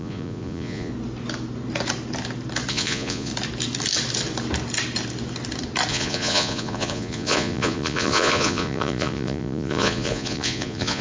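Plastic trading-card pack wrapper being torn open and crinkled by hand: a run of irregular crackling rustles starting about one and a half seconds in, loudest about two-thirds through.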